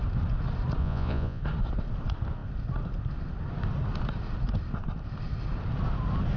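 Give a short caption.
Snowboard riding downhill: wind rumbling on the microphone, the board scraping over the snow, and many irregular sharp knocks as it rides over bumps.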